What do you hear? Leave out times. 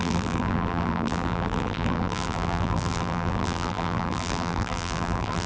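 Irregular sharp metallic clicks, knocks and light scraping of hands and parts at a motorcycle's front wheel hub as the wheel is fitted to a new Honda NX500.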